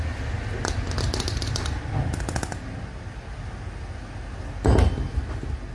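Small plastic toy kitchen cups clicking and clattering together as they are handled, in two short flurries, then one louder knock about four and a half seconds in as a cup is set down on the tabletop.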